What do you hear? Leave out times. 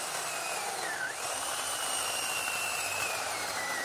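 Hyper Tough 14-inch electric chainsaw cutting through a dead but still solid pine log, its motor whine sagging and recovering in pitch under load.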